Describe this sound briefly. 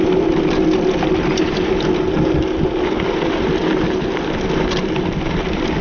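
Mountain bike rolling downhill on a dry dirt trail: knobby tyres running over dirt and loose stones with scattered clicks and rattles, wind noise on the microphone, and a steady hum.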